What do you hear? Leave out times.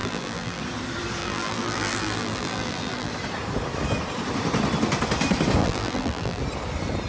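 Fast CSX intermodal freight train's double-stack container cars and trailer flatcars rolling past close by.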